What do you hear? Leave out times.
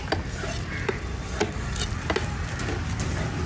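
Cleaver chopping through mahi-mahi fillet onto a wooden chopping block.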